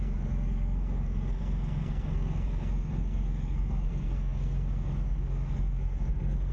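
Engine of a small goods pickup truck running steadily at cruise, a constant low drone heard from inside the cab with road noise.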